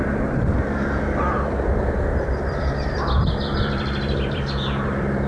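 Birds calling, with a rapid high chattering call through the middle, over the steady low drone of a diesel-hauled train receding into the distance. A single brief low thump about three and a half seconds in.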